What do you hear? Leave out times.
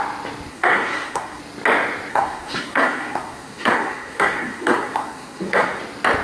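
Table tennis ball in a slow, steady rally.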